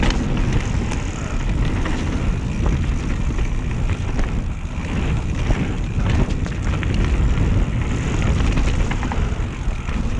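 Mountain bike descending a dirt trail at speed: wind buffeting the action camera's microphone as a steady low rumble, with tyre noise over the ground and frequent short knocks and rattles from the bike over the bumpy trail.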